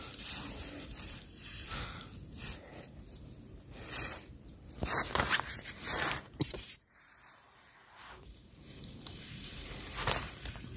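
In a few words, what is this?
whistle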